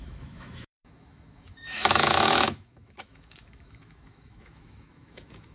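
Power driver running a bolt into a car door's inner panel: one short, loud burst of rapid hammering about two seconds in, followed by a few faint clicks of handling.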